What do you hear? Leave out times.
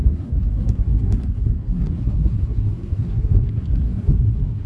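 Car driving along a wet country lane, heard from inside the cabin: a steady low rumble of engine and tyres on the wet road surface.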